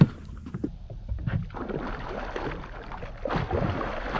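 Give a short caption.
A large hooked snook thrashing and splashing at the surface close to the boat, heard as irregular churning water noise.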